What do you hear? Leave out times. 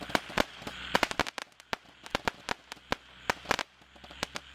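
Red Lantern RL6021 'Dodge This' multi-shot Roman candle cake firing rapidly.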